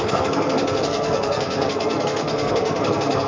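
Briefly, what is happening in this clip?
Honda SH50 scooter's small two-stroke engine running steadily.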